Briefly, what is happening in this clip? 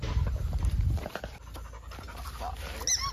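A dog panting.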